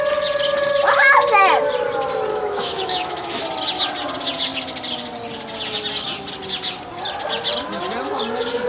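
Outdoor warning siren wailing: its tone holds, slides down in pitch over several seconds, then rises again near the end.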